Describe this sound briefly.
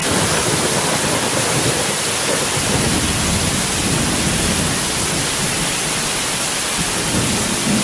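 Steady heavy rain hiss with rolling thunder rumbling underneath.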